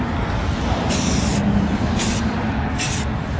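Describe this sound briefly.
Aerosol spray paint can hissing in many short bursts, the nozzle pressed and released again and again, as paint goes onto a carved wooden bear. A steady low hum runs underneath.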